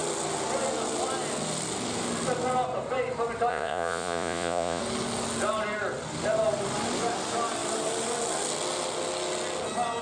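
Demolition derby cars' engines running hard at steady revs. Voices rise over them about two and a half seconds in and again about five and a half seconds in.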